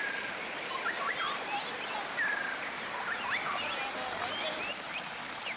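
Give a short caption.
Birds chirping and whistling in short scattered calls over the steady rush of a rocky stream.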